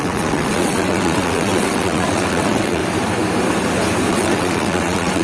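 Boat under way on a river: its engine running steadily beneath a continuous rushing noise.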